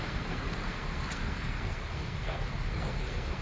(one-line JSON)
{"title": "中山區聚葉里, Taipei City - Walking across the different streets", "date": "2014-02-27 08:26:00", "description": "Walking across the different streets, Traffic Sound, Environmental sounds, Birdsong, Went to the main road from the alley\nBinaural recordings", "latitude": "25.06", "longitude": "121.52", "timezone": "Asia/Taipei"}